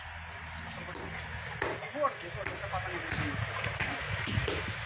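Meat being struck on a hard block in a steady rhythm of sharp knocks, about three every two seconds, starting about a second in.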